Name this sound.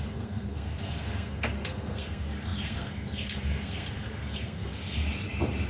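bird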